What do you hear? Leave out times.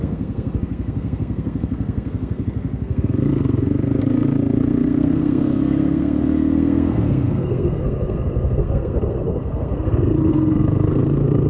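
Honda CRF250F's single-cylinder four-stroke engine under way. It holds steady revs.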